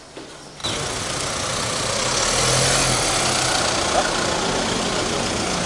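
Volkswagen Amarok pickup's engine running as the truck drives slowly past, over a dense outdoor noise with voices in it; the sound begins abruptly about half a second in.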